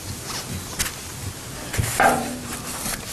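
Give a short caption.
A cloth rubbing over a diamond-plate aluminium panel, with scattered light clicks and knocks as the cabled box beside it is handled.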